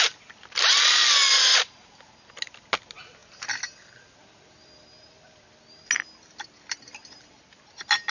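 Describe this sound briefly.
An old car alternator being taken apart by hand: metal clinks and knocks as it is handled and set down, with several short runs of a cordless drill.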